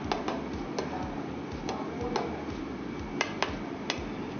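Long metal spatula stirring eggs in a huge flat griddle pan, knocking and scraping irregularly against the metal over a steady background hiss.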